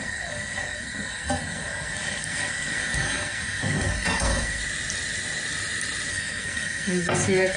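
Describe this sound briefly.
Diced raw potatoes and carrots scraped off a cutting board into a stainless steel saucepan.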